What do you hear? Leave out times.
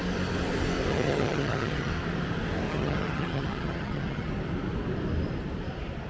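City street traffic.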